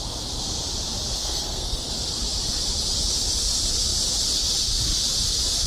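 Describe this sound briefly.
Outdoor walking ambience.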